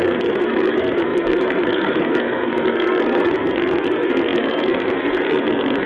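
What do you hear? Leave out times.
Commercial wok range's gas burner roaring steadily at full flame under an empty carbon steel wok, heating the new bare wok to season it.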